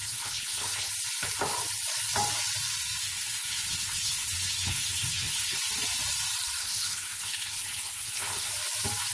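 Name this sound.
frying food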